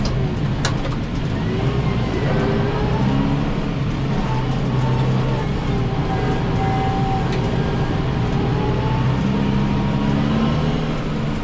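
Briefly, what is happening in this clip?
Kubota 7060 tractor's diesel engine running steadily while powering an 80-inch Pronovost snowblower through heavy, wet snow.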